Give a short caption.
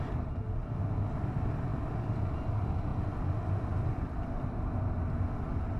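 Yamaha MT-07 motorcycle riding at steady speed: its parallel-twin engine running steadily under a steady rush of wind and road noise.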